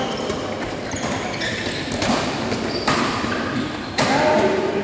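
Badminton rally: sharp racket strikes on the shuttlecock about a second apart, with footfalls on the court, ringing in the hall.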